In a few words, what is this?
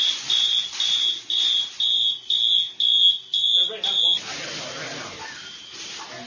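smoke alarm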